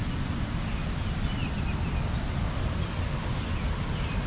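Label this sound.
birds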